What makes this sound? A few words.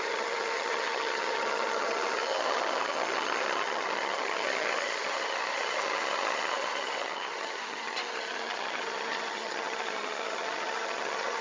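bulldozer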